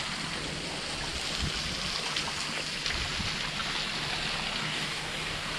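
Waterfall water pouring and splashing down from the cliff onto the road, a steady rush with scattered drips, over a low rumble. A few louder splashes near the end.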